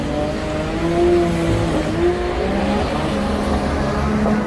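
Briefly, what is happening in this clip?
Wheel loader's diesel engine running close by, its pitch wavering slightly up and down.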